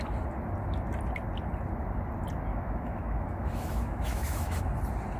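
Riverside water ambience: a steady low rumble of river water and air with soft wet lapping, and a few faint short high chirps.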